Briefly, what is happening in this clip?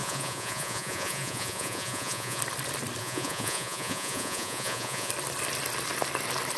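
Chicken mince frying in oil and sauces in a wok, sizzling steadily as it is stirred with a silicone spatula.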